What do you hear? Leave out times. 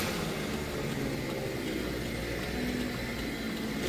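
Car engine idling, heard from inside the cabin.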